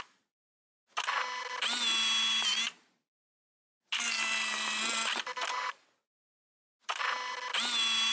Sound effects > Objects / House appliances
An old Canon point 'n shoot camera turning on and off, autofocusing, zooming in and out and taking a photo. Recorded with a Zoom H2n, using only the mid microphone (single cardioid condenser)